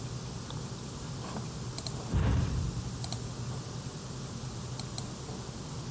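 Several faint computer mouse clicks, scattered through the stretch, with one louder dull thump about two seconds in, over a quiet room hush.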